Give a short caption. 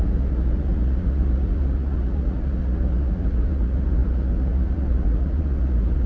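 Steady low drone of the moored car ferry Hamayu's engine machinery running at berth, a deep even hum with no change in pitch.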